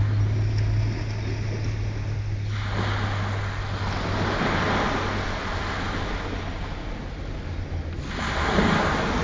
S W Coast Path, Swanage, UK - Swanage Beach
Morning meditation on Swanage beach. Recorded on a matched pair of Sennheiser 8020s, Jecklin Disk and SD788T.